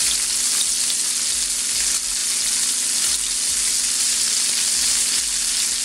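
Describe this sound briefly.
Shrimp searing in hot butter in a skillet, sizzling steadily as they are turned over with tongs.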